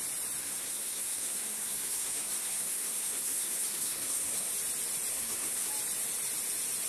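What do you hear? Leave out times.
Tsudakoma weaving loom running at speed with its mechanical tuck-in device working: a loud, steady mechanical noise with a strong high hiss.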